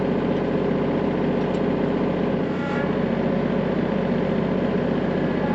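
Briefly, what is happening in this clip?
Kubota L3301 tractor's three-cylinder diesel engine running steadily, with a few light knocks.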